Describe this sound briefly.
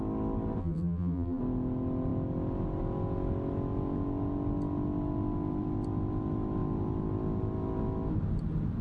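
Ford Fiesta ST Mk8's 1.5-litre turbocharged three-cylinder engine at full throttle, heard from inside the cabin.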